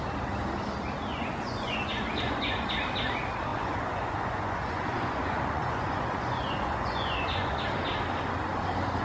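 Carolina wren singing two short phrases, each a few falling notes and then a quick run of repeated notes, about one and a half seconds in and again about six and a half seconds in, over a steady low background rumble.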